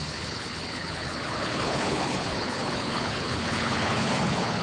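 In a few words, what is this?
cricket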